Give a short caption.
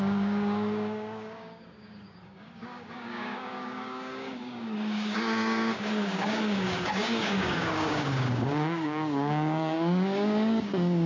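Škoda Fabia R2 rally car's 1.6-litre four-cylinder engine running at high revs over several passes. The pitch stays high and steady for long stretches.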